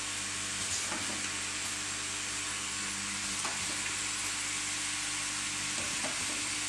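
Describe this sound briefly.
Automatic cooking-oil bottle filling and capping machine running: a steady hiss over a low motor hum, with a few sharp clicks now and then.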